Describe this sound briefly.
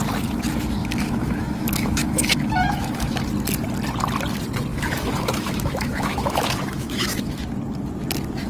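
Water sloshing and dripping as a fishing net is hauled in by hand over the side of a small craft, with scattered knocks and rustles of net and fish being handled. A steady low hum runs underneath.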